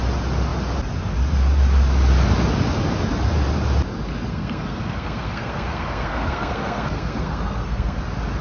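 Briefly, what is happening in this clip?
Handheld butane torch burning with a steady hiss while it heats the polyethylene kayak hull.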